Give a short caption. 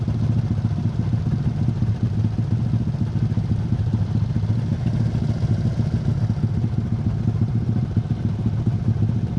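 Small motorcycle engine idling steadily close by.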